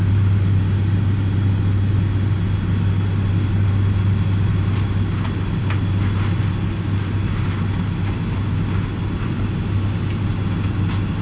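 ATR 72's twin turboprop engines and propellers heard from inside the cockpit during the climb-out after takeoff: a steady, unbroken low drone mixed with airflow noise.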